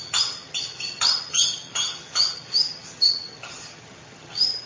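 Marker squeaking on a whiteboard while writing: a quick run of about a dozen short, high squeaks over roughly four seconds, and one more squeak near the end.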